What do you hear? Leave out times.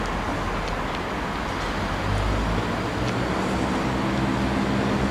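Class 168 diesel multiple unit approaching, first as a steady rush of wind and track noise.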